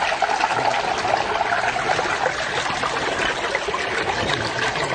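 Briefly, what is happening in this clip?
Small mountain stream trickling over rocks, a steady, even flow of water.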